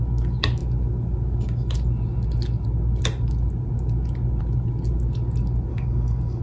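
Metal spoon stirring through yogurt with fruit and granola in a ceramic bowl: soft wet squishing and small ticks, with two sharper clinks of the spoon against the bowl. A steady low hum runs underneath.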